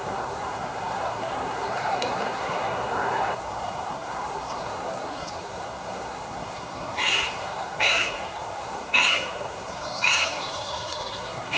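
A bird calling a short note five times, about a second apart, over a steady rushing background, with a faint high trill from another bird.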